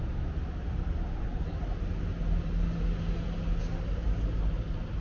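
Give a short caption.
Busy city-street traffic: a steady low rumble of buses and cars on the road.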